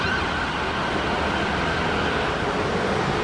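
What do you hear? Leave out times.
City road traffic: engines and tyres of passing cars and heavy vehicles, including a double-decker bus.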